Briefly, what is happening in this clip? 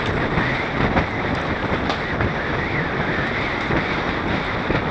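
Steady rush of wind over the microphone of a camera riding on a mountain bike, mixed with the noise of tyres rolling over a dirt and sand trail.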